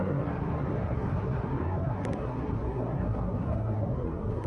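Inside the cabin of a Range Rover Sport SVR at about 190 km/h: the supercharged V8's steady engine note cuts off about half a second in as the throttle is released. After that, heavy road and wind noise fills the cabin, and a faint whine falls steadily in pitch through the last two seconds as the car slows under hard braking.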